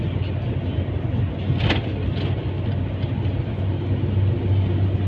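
Steady drone of a MAN diesel truck cruising on the highway, heard inside the cab: a low engine hum under tyre and road noise. A brief knock about two seconds in.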